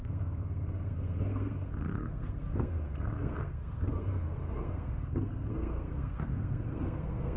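Yamaha Ténéré 700's parallel-twin engine running steadily as the bike rides over rough off-road ground, with a few short knocks and rattles from the bike.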